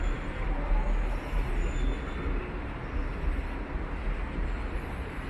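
Subway train running through the station: a steady low rumble under a dense wash of noise.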